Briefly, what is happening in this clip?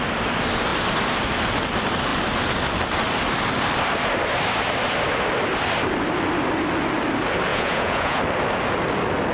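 FPV drone's motors and propellers running, heard through its onboard camera: a steady hum under a broad rush of wind noise on the microphone.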